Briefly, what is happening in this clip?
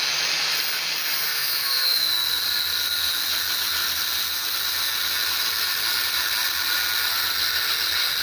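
Angle grinder with a cut-off wheel cutting through the copper bars of a large armature.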